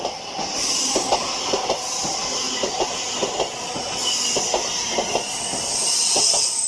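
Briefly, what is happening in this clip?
LNER Azuma passenger train passing on curved track.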